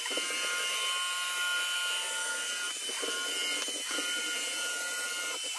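iRobot Roomba S9 robot vacuum running on its highest power mode: a steady high-pitched motor whine over a hiss of suction. It breaks off briefly a few times, about halfway through and again near the end.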